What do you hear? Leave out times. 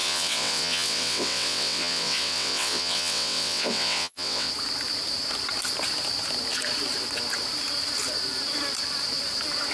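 Insects droning steadily at one high pitch, with scattered light clicks and taps of hands handling food.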